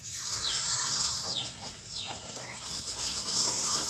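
Water running as it is poured into the radiator of a 2010 Maruti Suzuki Alto and leaks straight out through the faulty coolant circuit: a steady hiss of running water. A bird gives a few short falling chirps.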